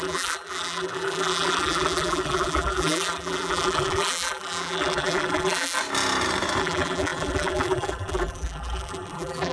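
Chevrolet SS's V8 revved through its exhaust in several short, sharp blips, each a quick rise and fall in pitch. It then settles to a steady idle for the last few seconds.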